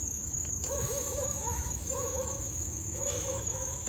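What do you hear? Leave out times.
Crickets chirping steadily in a continuous high-pitched drone.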